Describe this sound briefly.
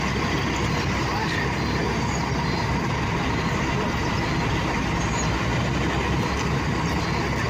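Diesel engine of an intercity coach idling steadily at a platform.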